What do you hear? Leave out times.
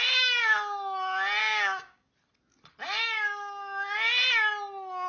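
Domestic cat meowing.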